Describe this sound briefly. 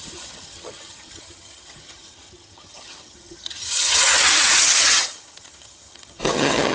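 Funke silver flash rocket (Silberblitzrakete) going off: its fuse is lit and hisses.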